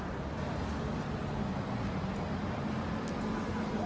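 A vehicle running with a steady low rumble; a steady low hum sets in about one and a half seconds in.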